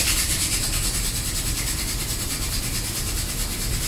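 Two palms rubbing briskly together, a faint, even friction noise.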